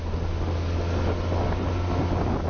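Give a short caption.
Motorboat engine running with a steady low drone while the boat travels along a canal, with wind noise on the microphone.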